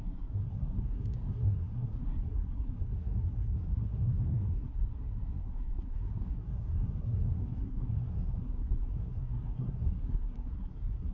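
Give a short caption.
Cabin noise of a 2006 BMW 630i on the move: a steady low rumble of tyres and engine.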